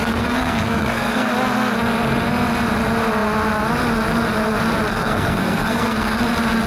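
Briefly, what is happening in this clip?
Quadcopter's electric motors and propellers humming steadily in flight, heard close up through the camera mounted on the drone, with the pitch wavering slightly as the throttle shifts.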